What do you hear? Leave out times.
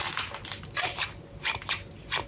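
Small garden pruning shears being snipped open and shut, the blades and spring clicking sharply about a dozen times, often in quick pairs.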